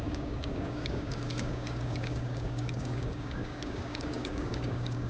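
The boat's engine drones steadily with a constant low hum. Wind noise rushes over the microphone, and faint light clicks come scattered throughout.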